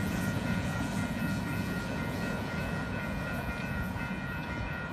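Freight train cars rolling away on the rails, a steady rumble that fades slightly, with steady high-pitched tones sounding above it.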